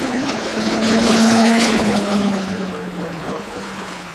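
ICON Sheene motorcycle's turbocharged Suzuki GSX1400 inline-four engine passing by at speed. The engine note swells to its loudest about one and a half seconds in, then falls slightly in pitch and fades away.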